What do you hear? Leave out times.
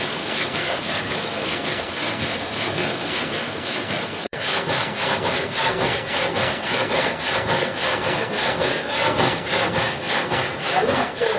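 Vertical frame saw of an old sawmill running.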